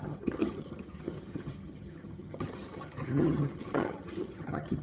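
Cardboard shoe box being handled and opened: the lid rubbing and scraping, a few light taps, and a sharp knock a little under four seconds in, the loudest sound.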